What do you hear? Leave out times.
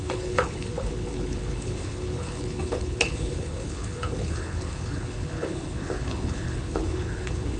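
Chopped onions and green chillies sizzling steadily in oil in a non-stick kadai while they are stirred with a spatula, with a few sharp clicks of the spatula against the pan.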